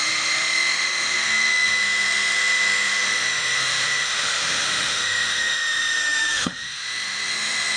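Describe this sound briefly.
Electric drill boring a hole down through a particleboard desktop toward a steel support bar, its motor whining steadily.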